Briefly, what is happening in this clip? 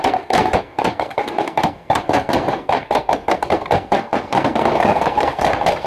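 Paintball pistols firing rapidly.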